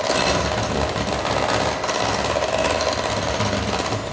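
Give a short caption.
A few sharp knocks.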